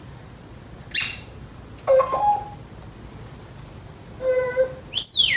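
African grey parrot calling in short separate bursts: a sharp high chirp, a short two-note call, a held steady note, and near the end a loud whistle falling steeply in pitch.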